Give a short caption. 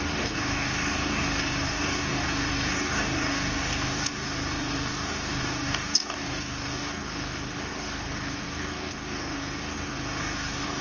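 Steady drone of an engine or motor running, pulsing evenly.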